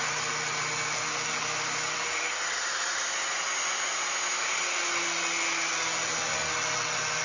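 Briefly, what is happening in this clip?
Corded angle grinder running and cutting through the steel lock on a box truck's rear door.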